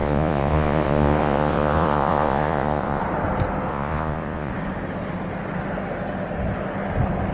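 A vehicle's steady rushing noise with a low hum, slowly getting quieter.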